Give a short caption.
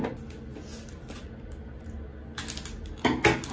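Clear plastic food storage containers being filled and closed.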